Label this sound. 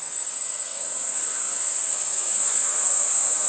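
cicada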